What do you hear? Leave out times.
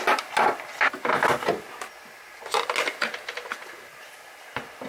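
Irregular clicking and tapping of hard plastic parts being handled: a 3D-printed brake disc and caliper fitted onto a radio-controlled car's wheel hub, and the wheel handled by hand. The taps come in two clusters.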